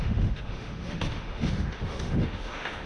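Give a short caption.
Wind buffeting the microphone of a camera on a bicycle being ridden fast, with a steady low rumble and frequent knocks and rattles from the bike running over the road surface.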